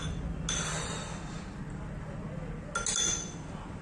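A metal spoon clinking against a ceramic bowl and plate: a single tick at the start, then a quick cluster of ringing clinks about three seconds in, the loudest of them.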